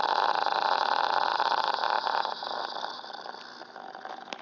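A man's long, drawn-out belch, rough and buzzing, that trails off about two to three seconds in; a couple of faint clicks near the end.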